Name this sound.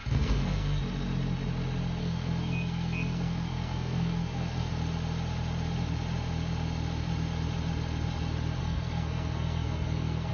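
snowmobile engine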